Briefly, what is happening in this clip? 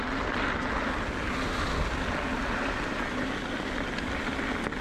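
Trek Fuel EX 7 mountain bike rolling at speed on a dirt trail: a steady rush of tyre noise and wind on the GoPro's microphone, with a low, even buzz running underneath.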